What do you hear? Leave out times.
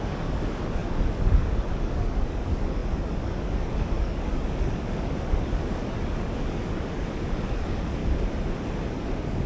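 Sea surf breaking on the beach in a steady roar, with wind blowing across the microphone.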